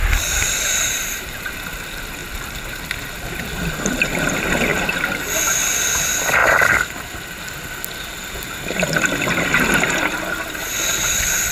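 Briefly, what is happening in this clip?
Scuba diver breathing through a regulator underwater.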